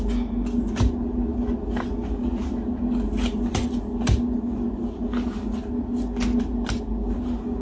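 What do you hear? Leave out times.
Hands sorting through paper stationery and small items on a table: rustling with scattered clicks and taps.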